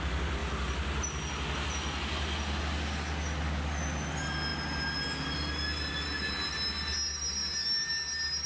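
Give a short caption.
Passenger train coaches rolling slowly along the rails as the train comes to a stop, steel wheels squealing in thin high tones.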